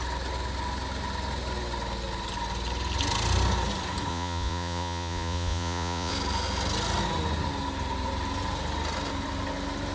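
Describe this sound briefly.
The engine of an LPG-fuelled Daewoo G20SC forklift runs steadily while the truck works.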